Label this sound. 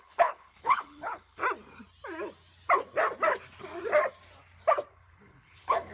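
dog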